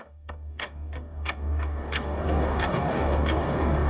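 Steady ticking, about three ticks a second, over a low drone, with a hiss that swells and grows louder as it goes on.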